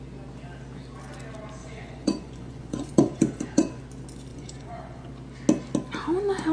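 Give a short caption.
Metal eating utensils clinking and tapping against a bowl during a meal of noodles.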